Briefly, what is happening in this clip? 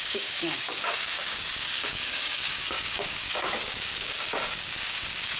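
Steady sizzling of cabbage, shredded chicken and spice paste stir-frying in a wok, with the scrape and knock of a spatula against the pan.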